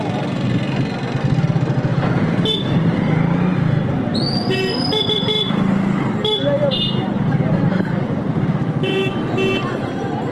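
Street traffic heard from a slow-moving motorcycle, with the engine and traffic rumbling low. Several short horn toots come around the middle and again near the end, over background street voices.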